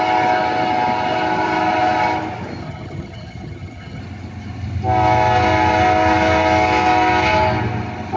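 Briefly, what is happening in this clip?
Air horn of a KCS GE ES44AC diesel locomotive sounding a series of long blasts, with short breaks, for a grade crossing.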